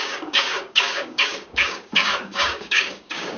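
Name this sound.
milking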